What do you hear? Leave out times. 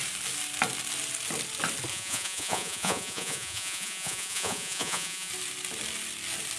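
Cooked rice frying in a non-stick wok: a steady sizzle with many short scrapes and taps of a spatula against the pan as the rice is tipped in and stirred.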